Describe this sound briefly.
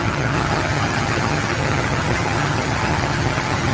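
Water rushing steadily over a stepped weir and through rocky shallows.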